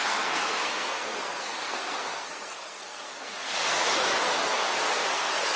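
Small waves breaking and washing up onto a sandy beach: a steady hiss of surf that ebbs towards the middle and swells again a little after halfway.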